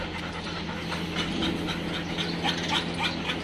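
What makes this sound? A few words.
dog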